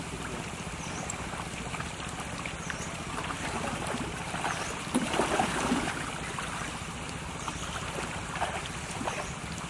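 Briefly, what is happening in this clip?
Shallow muddy water sloshing and splashing as a fishing net is worked through it by hand.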